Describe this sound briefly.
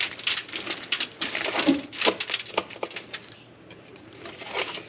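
Rapid clicks and taps from the handling of a smoked brisket during a bend test.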